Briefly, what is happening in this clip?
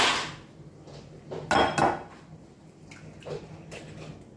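Eggs being cracked against the rim of a glass mixing bowl.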